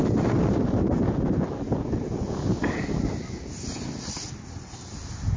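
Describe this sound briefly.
Gusting wind buffeting the microphone.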